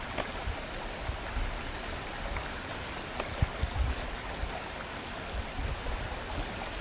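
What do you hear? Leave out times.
Steady rush of flowing stream water, with irregular low rumbles underneath.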